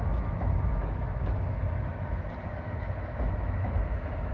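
Tobu SL Taiju steam train crossing a steel bridge at a distance: a steady low rumble of the train running, with faint high clicks about once a second.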